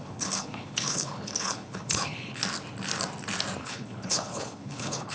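Pins scratching and picking at thin, hard dalgona sugar candy: a run of small, irregular clicks and scrapes, several a second.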